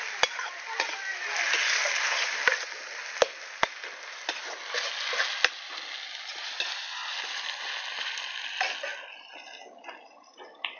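Onions and tomatoes sizzling as they are sautéed in a metal kadai, a perforated metal skimmer scraping the pan and knocking against it several times. The stirring and sizzling die down near the end.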